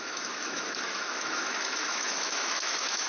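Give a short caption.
Rain falling steadily, with scattered drop ticks.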